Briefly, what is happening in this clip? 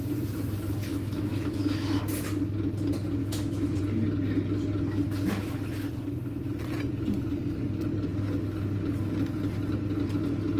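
A steady low machine hum, with a few short knocks and clinks of a metal strainer against the pot as crabs are lifted out.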